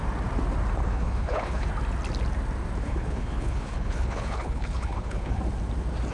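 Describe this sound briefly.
Small waves lapping gently at a stony shoreline, a steady watery wash with a low rumble underneath and a few faint scattered clicks.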